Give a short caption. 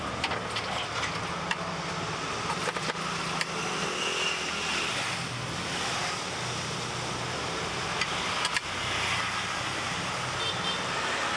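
Steady road traffic running close by, a continuous rumble that swells and fades as vehicles pass. Now and then a short metallic clink from a ladle and bowls at a street-food cart.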